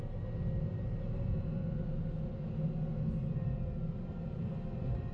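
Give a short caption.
Volvo L60H wheel loader running steadily under load while its V-plow pushes through snow drifts.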